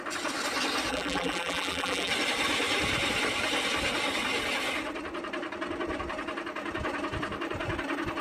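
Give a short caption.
Belt-driven wood lathe running with a coconut palm log block spinning as a hand-held turning tool cuts into it: a steady rasping hiss of the cut over the machine's hum.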